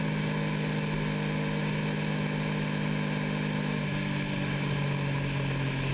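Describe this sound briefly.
Motorcycle engine running steadily at road speed, its pitch stepping to a new level a few times as the speed changes, over steady wind and road noise.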